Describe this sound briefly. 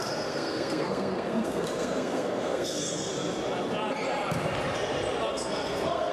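Futsal match in a large, echoing sports hall: players' shouts and calls over the thuds of the ball on the hard hall floor.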